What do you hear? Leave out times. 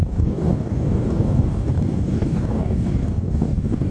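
Wind buffeting the microphone of an action camera on a moving motorcycle: a steady, loud, low rushing noise.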